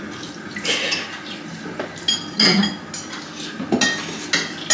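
Spoons clinking and scraping against soup bowls as several people eat bakso, a scatter of light irregular clinks, with one louder knock a little over two and a half seconds in.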